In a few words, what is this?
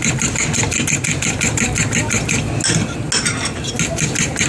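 fork whisking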